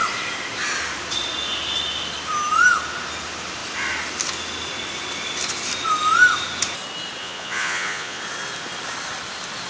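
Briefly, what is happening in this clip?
Several birds calling in trees.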